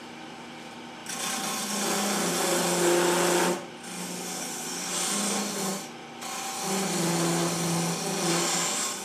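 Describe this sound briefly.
Wood lathe running while a turning chisel cuts a spinning wooden spindle, the shavings scraping off over the steady hum of the motor.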